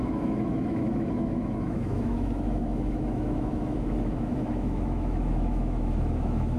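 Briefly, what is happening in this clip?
Corn-grinding mill running steadily with a constant hum and a strong steady tone.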